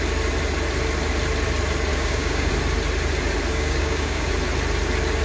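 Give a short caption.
Mercedes-Benz engine with KE-Jetronic fuel injection idling steadily.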